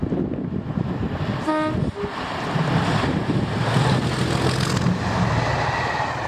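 Class 37 diesel locomotive sounding a short two-note horn about one and a half seconds in, then passing close by under power, its English Electric V12 diesel engine working hard with the loud thrash and clag typical of the class. The engine sound builds to a peak as the locomotive passes and eases off near the end as the coaches follow.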